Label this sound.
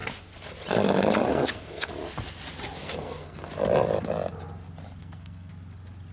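horse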